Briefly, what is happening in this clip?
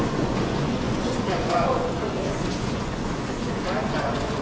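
Airport luggage trolley being pushed across a tiled floor, its wheels giving a steady low rumble, with faint voices of people in the background.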